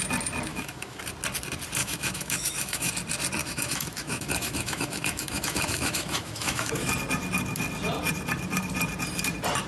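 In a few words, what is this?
rust scraping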